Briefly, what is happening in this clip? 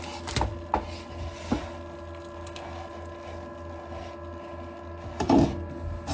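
Making an instant noodle cup.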